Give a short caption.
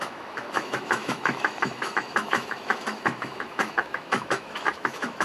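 Dance steps.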